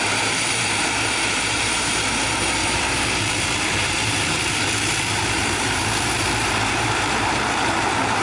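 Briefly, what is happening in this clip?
Twin Pratt & Whitney Canada PW127 turboprop engines of an ATR 42-500 running steadily while the aircraft taxis: a constant propeller drone with several steady engine tones.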